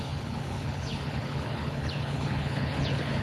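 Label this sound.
bird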